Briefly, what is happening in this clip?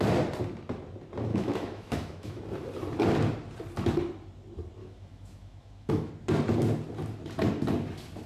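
Plastic drawer unit being handled: hard plastic knocking, clicking and clattering in three bursts with pauses between, like drawers and panels being pushed and slotted together.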